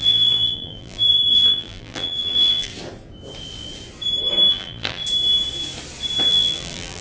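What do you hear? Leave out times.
Smoke alarms sounding in the three-beep fire-alarm pattern.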